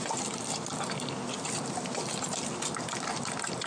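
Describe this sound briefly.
Vizsla chewing and biting into a raw chicken thigh: scattered sharp crunches.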